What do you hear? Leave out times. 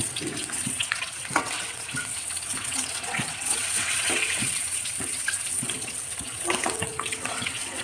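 Rohu fish pieces deep-frying in hot oil in a metal kadhai, the oil bubbling and crackling steadily now that the pieces are crisp. Short clinks and scrapes of a metal spoon against the pan come through it as the fried pieces are lifted out.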